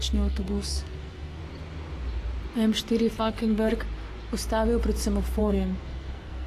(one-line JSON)
{"title": "writing reading window, Karl Liebknecht Straße, Berlin, Germany - part 17", "date": "2013-05-26 09:12:00", "latitude": "52.52", "longitude": "13.41", "altitude": "47", "timezone": "Europe/Berlin"}